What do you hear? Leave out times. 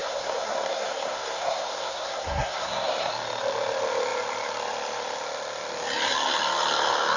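Modern M-2200L electric jigsaw running.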